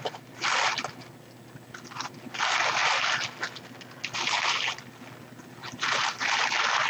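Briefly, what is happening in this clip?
Sheets of tissue paper crinkling and rustling as the layered petals of a paper flower are peeled up and fluffed by hand. It comes in about five soft, irregular bursts with short pauses between.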